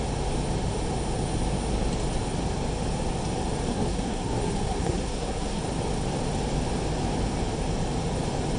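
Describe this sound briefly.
Steady low rumble of engine and tyre noise inside a truck's cab cruising at highway speed.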